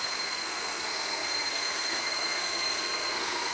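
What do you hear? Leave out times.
SNCF BB 67400 diesel locomotives, with SEMT Pielstick V16 engines, running as they haul the train slowly past.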